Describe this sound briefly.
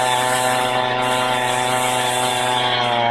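Husqvarna 390XP two-stroke chainsaw with a 28-inch bar and ripping chain, running at high revs as it rips lengthwise through a Douglas fir log.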